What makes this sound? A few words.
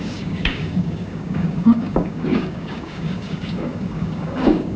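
chalk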